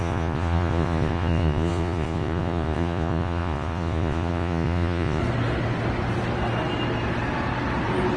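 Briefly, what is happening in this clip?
Steady ambient noise of a metro station concourse.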